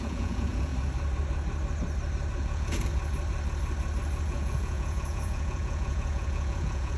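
Diesel engine of a small miniature-railway locomotive running steadily at low revs as it approaches slowly, with one sharp click about two and a half seconds in.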